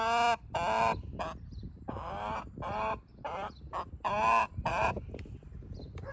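Rooster calling from inside a wire crate: a run of about eight short, pitched squawks, the first the longest, then shorter ones in quick succession, with a fainter one near the end.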